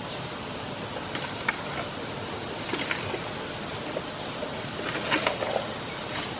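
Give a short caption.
Asian elephant feeding on grass and stalks: scattered crunches and rustles of leaves over a steady outdoor hiss, with a faint steady high tone running through it.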